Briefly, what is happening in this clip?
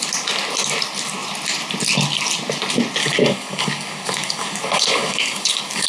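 A papillon chewing and licking food off a wooden floor: irregular wet smacks and small clicks.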